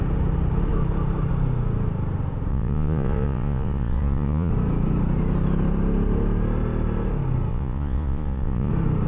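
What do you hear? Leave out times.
Motorcycle engine running under way, with wind and road rumble. Its pitch climbs and falls back several times as the bike speeds up and slows.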